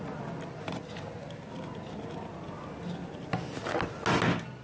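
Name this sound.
knock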